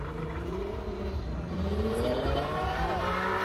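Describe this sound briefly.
Turbocharged BMW S54B32 straight-six drift car revving hard and falling off again and again as it slides, with tyres squealing under the drift. The revs climb in repeated surges.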